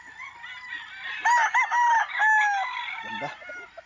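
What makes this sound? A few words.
rooster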